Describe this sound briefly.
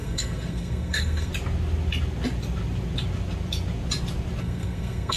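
Metal chopsticks and spoons clicking and tapping irregularly against stainless steel bowls and plates during a meal, over a faint low steady hum.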